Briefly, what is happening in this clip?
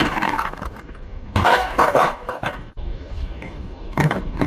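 Thomas the Tank Engine toy train rolling and clattering on a plastic stunt ramp in several loud bursts of rattling and knocking.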